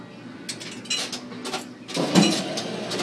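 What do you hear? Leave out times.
Robotic ice cream vending machine at work: a run of clicks and knocks.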